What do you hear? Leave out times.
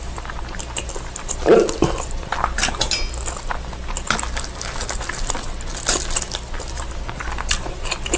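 Wet chewing and slurping of spicy cold noodles, with wooden chopsticks stirring the thick sauce in a stainless-steel bowl.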